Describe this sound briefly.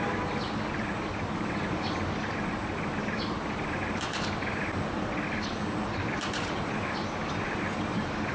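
Outdoor tropical ambience.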